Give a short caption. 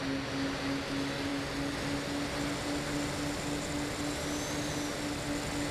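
Propeller aircraft engine running steadily in flight under a loud, steady rush of noise.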